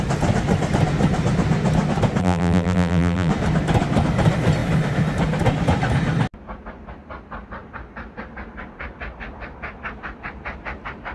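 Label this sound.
steam locomotive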